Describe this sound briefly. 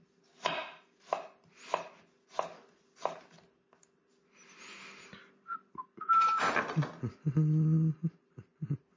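Chef's knife chopping a carrot on a wooden cutting board.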